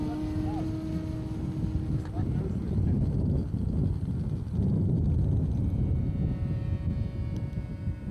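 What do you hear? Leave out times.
Engines of O.S.-powered radio-control model aircraft running as the planes fly past, with wind noise on the microphone.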